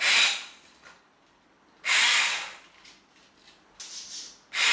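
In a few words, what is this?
hand blender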